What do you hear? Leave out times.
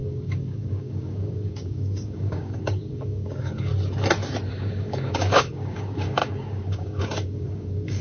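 Masking tape being lifted and peeled off a plastic scale model with metal tweezers: faint scratches, rustles and clicks.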